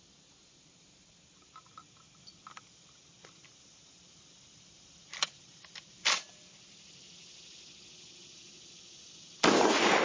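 Titan TTF-12 semi-automatic 12-gauge shotgun being handled after a hang-up: light metal clicks, then two sharp clacks about five and six seconds in as the action is worked. About nine seconds in comes a single loud shotgun blast whose report dies away slowly. The load is a light buckshot round that is not cycling the action.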